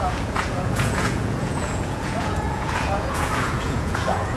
Schonbrunn tourist sheep, Vienna
sheep in the touristy Schonbrunn park
Vienna, Austria, 18 August